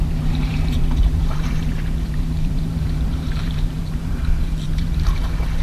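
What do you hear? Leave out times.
Kayak paddle strokes splashing and dripping over the steady low drone of a motorboat engine.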